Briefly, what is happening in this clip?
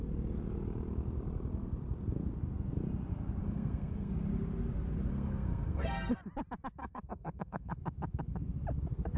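Motor scooter engine running at riding speed, its pitch rising and falling with the throttle, over wind noise on an onboard camera.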